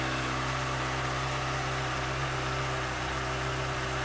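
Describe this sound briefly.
Honda CBR600RR's inline-four engine idling steadily.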